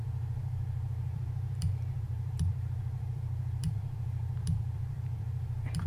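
About seven sharp clicks at uneven intervals from someone working a computer, over a steady low hum.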